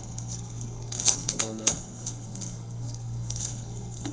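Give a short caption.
Scissors snipping and working through the plastic shrink-wrap on a trading-card box: scattered sharp clicks and crisp crinkles.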